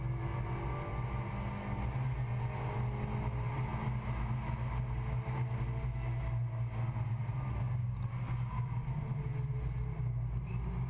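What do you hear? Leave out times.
Suzuki Swift Sport's Stage 2-tuned four-cylinder engine pulling hard at track speed, heard from inside the cabin.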